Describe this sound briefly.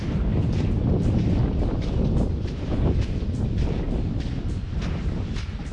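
Wind buffeting the microphone with a heavy, steady low rumble, over a series of short crunching steps in dry sand as the camera-holder walks.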